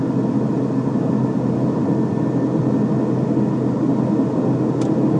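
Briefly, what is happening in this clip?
Twin turboprop engines and propellers of a Beechcraft King Air B200, heard from inside the cockpit, running steadily at low power during the landing rollout and taxi.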